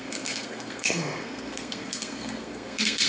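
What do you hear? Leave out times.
King crab leg shells being cracked and snapped open by hand.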